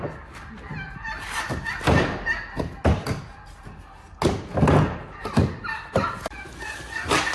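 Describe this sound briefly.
Wooden folding table being opened out: a series of sharp wooden knocks as its hinged leaves and top are flipped over and set down on the frame.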